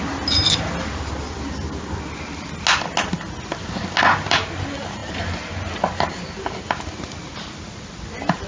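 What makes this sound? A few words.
chair assembly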